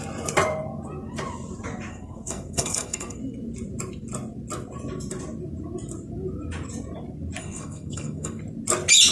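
European goldfinch moving about its wire cage: scattered light ticks and clicks of the bird against the wire bars and plastic perches, with a short, louder clatter near the end.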